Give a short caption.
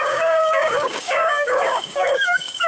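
A pack of beagles baying on a rabbit's track, several voices overlapping in a steady chorus of howling bays.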